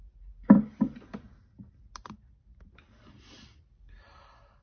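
Objects being handled on a wooden table make a few sharp knocks and clicks. The loudest two come less than a second in, and a short rustling follows near the end.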